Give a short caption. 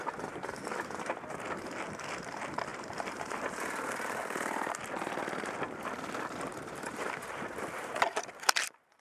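Running footsteps through deep dry leaf litter: a loud, continuous crunching and rustling.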